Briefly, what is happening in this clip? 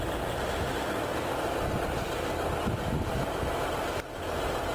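NS Wadloper diesel-hydraulic railcars idling steadily.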